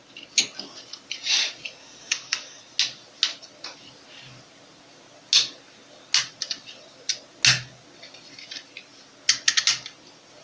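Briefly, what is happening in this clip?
Hard plastic parts of a Tobot X transforming toy being twisted and snapped by hand from robot arms into car form. Irregular sharp clicks and short rattles, with a few louder snaps.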